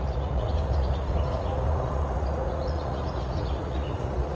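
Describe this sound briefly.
A reining horse's hooves scuffing and thudding in soft arena dirt as it spins and stops, under a steady low rumble. Short high chirps, like small birds, come and go throughout.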